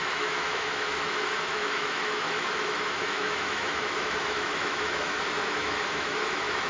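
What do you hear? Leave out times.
A steady layered drone of household electrical appliances, a constant hum with a whirring hiss over it.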